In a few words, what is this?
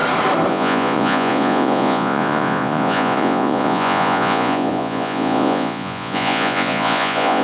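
wind machine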